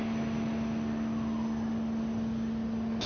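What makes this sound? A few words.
machinery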